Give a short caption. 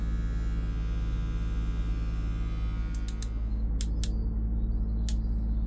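Electric hair clippers running with a steady buzz.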